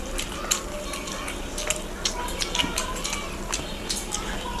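Two people chewing and smacking their lips while eating chicken momos, with many short, irregular mouth clicks.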